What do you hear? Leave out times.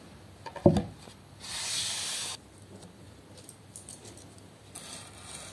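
Blade strokes scraping through a thin wooden sheet, short and scattered, with small clicks as the wood is handled.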